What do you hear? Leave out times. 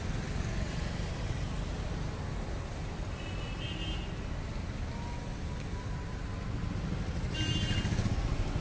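Busy Indian city road traffic: a steady rumble of passing cars and motorcycles, with vehicle horns honking several times.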